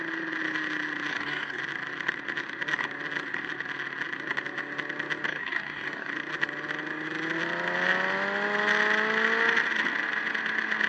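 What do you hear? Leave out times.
Engine of a vehicle being driven along a winding road.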